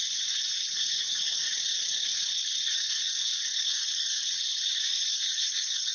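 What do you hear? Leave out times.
A steady, high-pitched chorus of insects, a continuous buzz with a fast, even pulsing.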